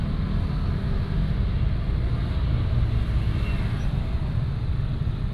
Zhonghua Rd., Magong City - Traffic Sound
Traffic Sound, In the side of the road